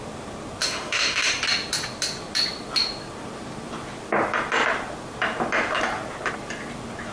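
Metal spoon clinking against a small glass bowl while stirring lotion: two runs of quick taps, the first with a short glassy ring.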